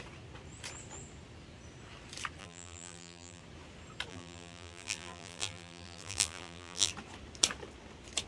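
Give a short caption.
Pruning shears snipping hydrangea stems for cuttings: sharp clicks at irregular intervals. Birds chirp faintly in the background.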